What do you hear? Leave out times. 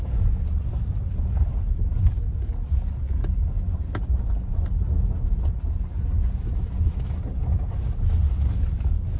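Inside a vehicle's cabin on a dirt and gravel road: a steady low rumble of engine and tyres, with a few sharp clicks scattered through it.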